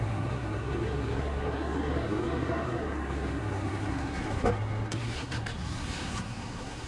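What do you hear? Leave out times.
Motor vehicle engine pulling away and driving.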